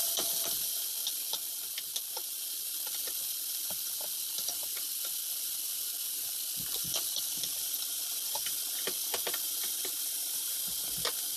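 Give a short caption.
Beef chunks searing in hot olive oil in skillets.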